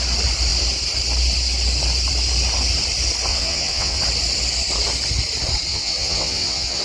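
Steady, shrill chorus of cicadas with faint scattered footsteps. Low wind rumble on the microphone dies away about halfway through.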